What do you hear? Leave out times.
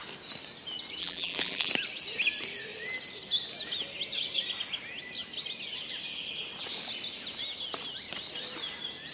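Tropical forest wildlife chorus: many birds chirping and trilling at once, overlapping rapid trills and calls.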